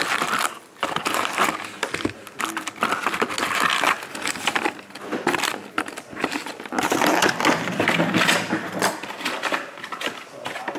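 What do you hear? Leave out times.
Crinkling of cellophane wrap and foil card packs, with irregular scrapes and taps of a cardboard box, as a sealed box of Topps Chrome football cards is unwrapped and its packs are tipped out.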